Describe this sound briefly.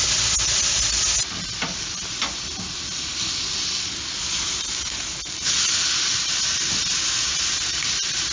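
Marinated flank steak sizzling as it sears on the hot grate of a lump-charcoal kettle grill.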